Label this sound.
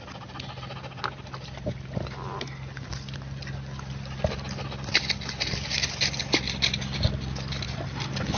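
eating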